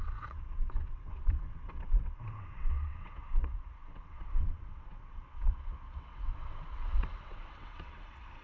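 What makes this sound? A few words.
motorcycle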